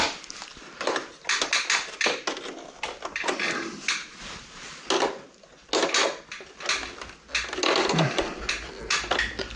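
Irregular metallic clicks and knocks as aluminium hooks are bent with pliers and fitted onto a curved metal dryer frame.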